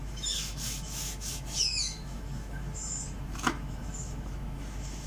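Kitchen knife sawing through a baked cake loaf on a wooden cutting board: a few faint rasping strokes through the crust, then a single light tap a little past halfway.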